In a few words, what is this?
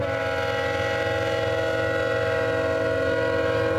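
freight train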